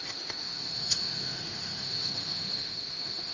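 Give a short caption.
Steady chorus of crickets, a constant high-pitched trill. Over it, a few sharp clicks and a knock from a knife whittling a bamboo skewer and a wooden cutting board being handled.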